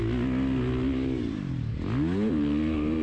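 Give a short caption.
2019 Husqvarna FC350's 350 cc four-stroke single-cylinder engine pulling hard under throttle.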